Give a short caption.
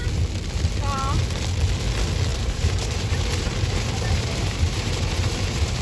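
Steady road noise inside a car driving on a wet motorway in the rain: a low rumble of tyres and engine under the hiss of rain and road spray.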